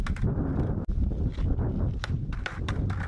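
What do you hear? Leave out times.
Skateboard wheels rolling on rough asphalt with a continuous rumble, broken by sharp clacks of the tail and deck striking the ground as kickflips are attempted.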